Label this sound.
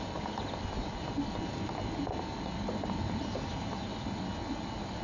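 horse hooves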